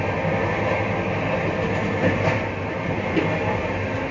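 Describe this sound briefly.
A moving passenger train coach heard from inside its toilet cubicle: a loud, steady rumble and rattle with wheel clatter over the rails, and a few sharp knocks scattered through it.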